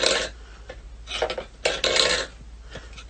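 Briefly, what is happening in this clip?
Several short knocks and scrapes of steel pet food bowls on a wooden floor.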